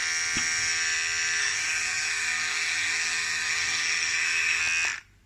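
Xiaomi Enchen cordless hair clipper running with a steady high-pitched buzz, stopping suddenly about four and a half seconds in.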